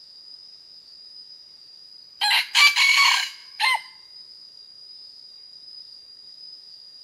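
Red junglefowl rooster giving one short crow about two and a half seconds in, broken into a few clipped parts, over a steady high-pitched insect drone.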